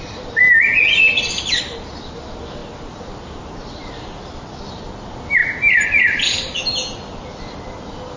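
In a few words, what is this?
bird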